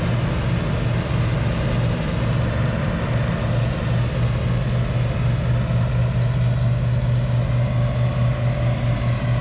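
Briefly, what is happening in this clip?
New Holland 8060 combine harvester running while it harvests grain.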